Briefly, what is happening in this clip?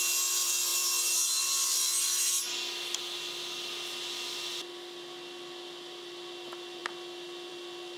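Woodworking machines running and cutting solid wood: first a table saw cutting old school-desk tops.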